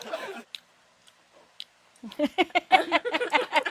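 Laughter: after a short lull, a quick run of rapid, evenly spaced 'ha-ha-ha' bursts begins about two seconds in.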